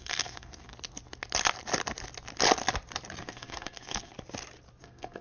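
Foil trading-card pack wrapper crinkling and tearing as it is ripped open by hand: a run of sharp crackles, loudest about one and a half and two and a half seconds in.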